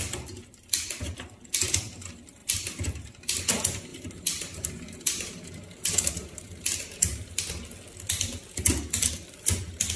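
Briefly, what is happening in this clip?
Heavily worn SRAM 1x11 bicycle drivetrain being cranked and shifted across the cassette: a rapid, irregular clicking and clatter of the chain running over worn cassette teeth and derailleur pulleys.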